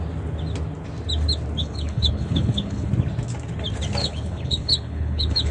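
Several baby chicks peeping in short, high, slightly falling chirps, in quick clusters as they peck at raisins held in a hand, over a steady low rumble.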